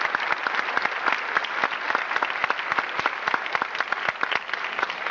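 Audience applauding, a dense patter of many hands clapping that eases off slightly toward the end.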